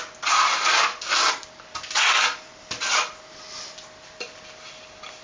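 A notched steel trowel scraping mastic across the back of a floor tile in about five short rasping strokes, which stop about three seconds in.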